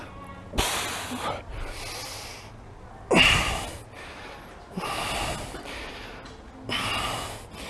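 A man's forceful, noisy breaths while pressing a plate-loaded seated chest press: four hard exhalations, roughly one every one and a half seconds in time with the reps, the second the loudest.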